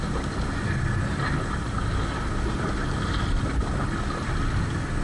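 Steady wind and water wash aboard a small boat. Two brief thumps come close together just before three and a half seconds in.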